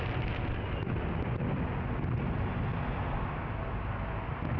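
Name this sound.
fireworks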